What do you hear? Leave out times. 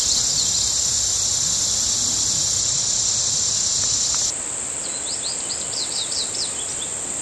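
Steady high-pitched chorus of singing insects.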